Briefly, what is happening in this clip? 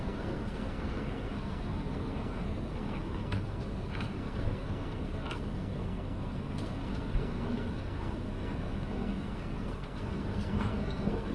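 Inside a moving bus: the steady rumble of the engine and road, with wind noise and small cabin rattles.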